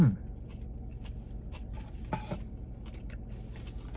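A man chewing a bite of cheeseburger, with soft mouth clicks. He gives a short rising-and-falling "mm" hum just after the start and a fainter one about two seconds in. A steady low hum runs underneath.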